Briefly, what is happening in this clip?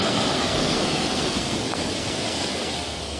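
Ocean surf breaking on a sandy beach.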